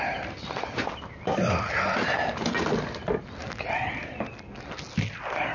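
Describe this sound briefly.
Footsteps and handling noise from a handheld phone as the person carrying it walks, with a few sharp knocks scattered through.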